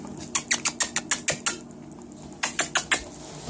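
Quick runs of sharp kissing noises from a person calling puppies: about seven in a row starting just under half a second in, then four more after a short pause.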